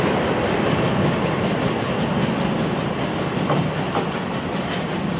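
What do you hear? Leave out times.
Narrow-gauge railway coaches and vans rolling slowly past on the rails, wheels clattering under a thin steady high tone.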